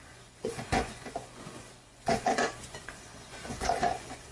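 Chunks of raw pumpkin being set into a stainless-steel stockpot, knocking against each other and the pot's metal side in a few separate knocks: about a second in, twice around two and a half seconds, and again near four seconds.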